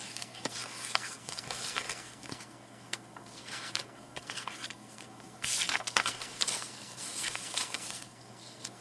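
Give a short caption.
Paper sticker sheets rustling and crinkling in irregular bursts as they are handled and leafed through.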